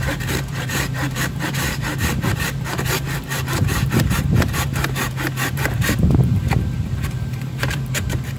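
Tabor Tools 8-inch folding pruning saw, its coarse 6-teeth-per-inch cross-ground blade cutting through a wrist-thick piece of dead wood in quick, even back-and-forth strokes, several a second. A steady low hum runs underneath.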